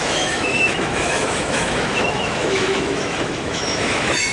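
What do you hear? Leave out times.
Freight train of boxcars rolling past at trackside: a steady rumble and rattle of steel wheels over the rails.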